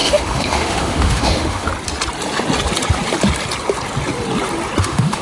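Shallow sea water splashing and sloshing as children kick and paddle through it, over the steady wash of small waves.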